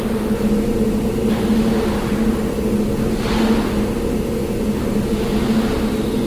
cologne, south, st. severin, eingangsraum
soundmap: cologne/ nrw
eingangsbereich mit marienstatue der katholischen kirche st. severin, morgens
project: social ambiences/ listen to the people - in & outdoor nearfield recordings